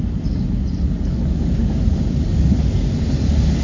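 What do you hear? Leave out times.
Steady low rumble of engine and road noise from a slowly moving vehicle.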